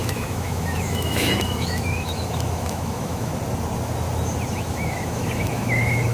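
Swarm of honeybees buzzing steadily around an open hive, with small birds chirping in short calls now and then.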